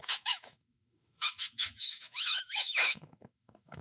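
A run of high-pitched squeaks and chirps: a couple of short ones near the start, then a quick burst of them in the middle. The noise is made to catch a puppy's attention so it perks its ears for a photo.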